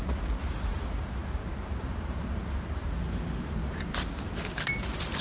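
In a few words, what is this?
leaves rustling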